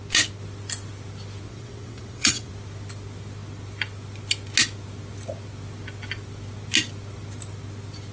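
Wire cutters snipping the leads of through-hole resistors on a circuit board: four sharp snips about two seconds apart, with fainter clicks between them.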